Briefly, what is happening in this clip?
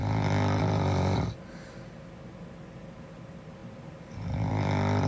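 A girl snoring in her sleep.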